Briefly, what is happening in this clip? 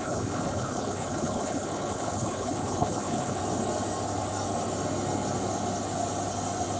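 Narrow-gauge steam tank locomotive standing in steam with a steady hiss while it is turned on a turntable.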